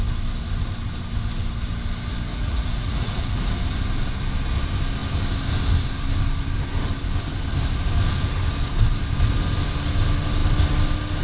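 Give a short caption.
Aprilia RS4 125's single-cylinder four-stroke engine running at high speed, its pitch climbing slowly and steadily, under heavy wind buffeting on the microphone.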